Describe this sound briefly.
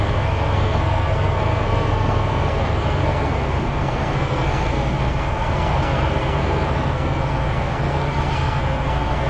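International tanker truck's engine running steadily as the truck reverses slowly, with small rises and falls in its note.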